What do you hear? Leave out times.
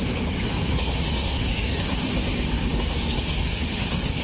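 A WAP7 electric locomotive sounds its horn in several blasts.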